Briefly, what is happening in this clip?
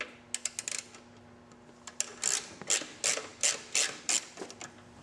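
Hand ratchet with a 6 mm Allen socket loosening a motorcycle seat bolt: a few quick clicks.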